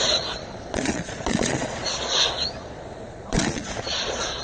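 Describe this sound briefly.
A 36-shot consumer fireworks cake (Brothers Oktoberfest) firing shot after shot.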